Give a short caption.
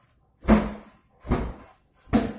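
Footsteps in flip-flops slapping on a tiled floor at a walking pace.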